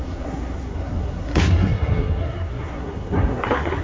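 Fireworks shells booming: one loud boom about one and a half seconds in, and a second boom about two seconds later followed by a brief rattle.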